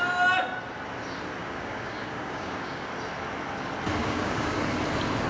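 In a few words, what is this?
ambience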